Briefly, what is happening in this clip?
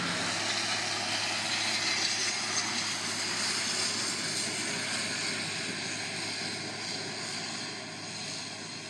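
John Deere 7710 tractor's six-cylinder turbodiesel running steadily under load as it works a seedbed with a front cultivator and a Lemken Kompaktor.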